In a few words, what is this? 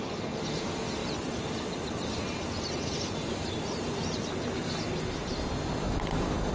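ambience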